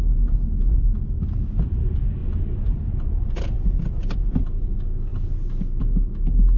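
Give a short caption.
Low rumble of a car driving at speed, road and engine noise.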